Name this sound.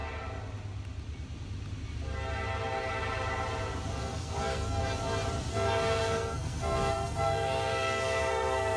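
train horn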